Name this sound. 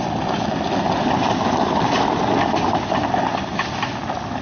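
truck engine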